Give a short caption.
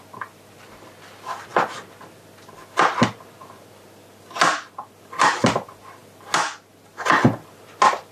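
Kitchen knife chopping butternut squash on a chopping board.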